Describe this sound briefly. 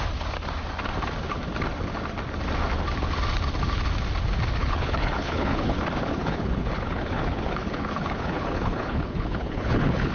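Wind buffeting the camera's microphone during a fast downhill ski run.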